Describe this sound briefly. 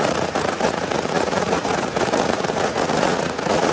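Aerial fireworks display going off densely: a continuous crackle of rapid pops and bangs.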